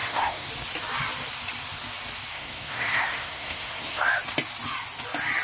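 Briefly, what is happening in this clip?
A tal (palm-fruit) paratha sizzling in oil on a hot iron tawa.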